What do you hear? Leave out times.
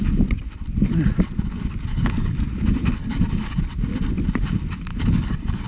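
Mountain bike riding over a loose, rocky stone track: tyres clattering on the stones and the bike rattling with many small knocks over a steady low rumble of vibration on the handlebar-mounted camera.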